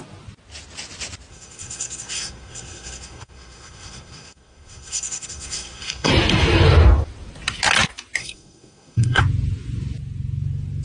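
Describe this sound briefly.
Makeup containers and tools being handled on a tabletop: scattered sharp clicks and taps of plastic lids and compacts, with short stretches of rubbing and scraping between quiet gaps.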